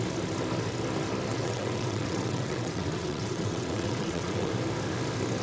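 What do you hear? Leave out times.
A Hughes OH-6 Loach and a Bell UH-1H Huey helicopter running on the ground with their rotors turning. It is a steady turbine whine mixed with rotor noise, holding level throughout.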